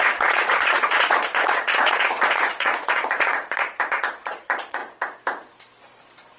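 Audience applauding, the clapping thinning to a few scattered claps and dying away about five and a half seconds in.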